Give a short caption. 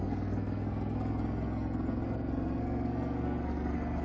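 Ducati Scrambler 1100's air-cooled L-twin engine running as the motorcycle pulls away, revs rising and falling.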